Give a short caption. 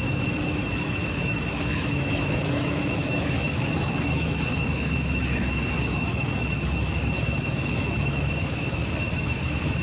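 A steady, high-pitched insect drone, one unbroken tone with overtones, over a low outdoor rumble.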